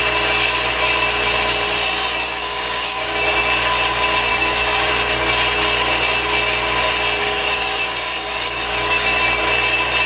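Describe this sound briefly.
A bench grinder's spinning abrasive wheel grinds the edge of a steel lawn mower blade: a loud, steady scraping hiss over the motor's hum.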